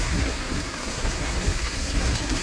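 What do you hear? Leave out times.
Mountain bike descending a dirt trail at speed, heard from a handlebar-mounted GoPro Hero9: wind noise on the microphone and tyres rolling over dirt and leaves, with the bike clicking and rattling over bumps.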